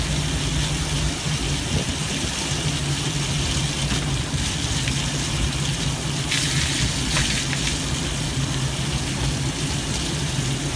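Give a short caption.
Steady rain and wet-road hiss with a low steady hum, heard from inside the shell of an Organic Transit ELF velomobile.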